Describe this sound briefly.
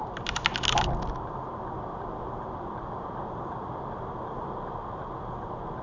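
Steady road and tyre noise inside a car moving at motorway speed.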